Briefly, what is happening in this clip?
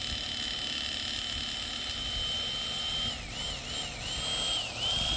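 Bubba Blade electric fillet knife running with a steady high whine as it cuts a redfish fillet off the skin.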